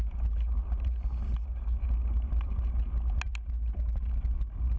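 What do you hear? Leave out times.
Mountain bike rolling down a dirt singletrack, picked up by a GoPro's microphone: a loud steady low rumble with frequent sharp clicks and rattles as the bike bounces over rough ground.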